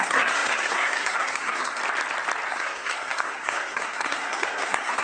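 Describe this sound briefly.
Audience applauding: dense, steady clapping from a room full of people.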